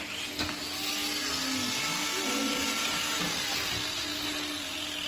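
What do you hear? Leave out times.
Corded angle grinder running steadily as it grinds horn off a cow's hoof during hoof trimming, with a steady motor hum under the grinding noise.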